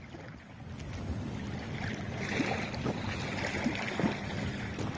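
Steady wind and small waves washing on a pebble shore, with a few faint clicks.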